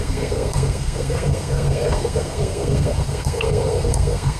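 A few faint, sharp computer mouse clicks, spaced irregularly, over a low steady hum of background noise.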